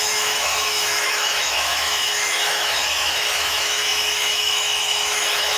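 Handheld polisher with a medium pad running on a motorcycle's painted gas tank, buffing out a light haze with compound glaze: a steady motor whine over a rubbing hiss, with the motor winding down near the end.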